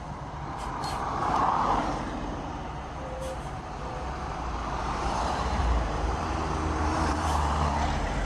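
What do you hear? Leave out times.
Diesel city bus driving past close by.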